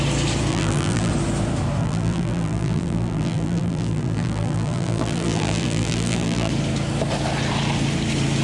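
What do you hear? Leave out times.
20 hp Billy Goat truck-loader leaf vacuum running steadily, its engine hum under the rush of air drawn into the intake hose. Short rattles and clatters come through as dry leaves are sucked up the nozzle.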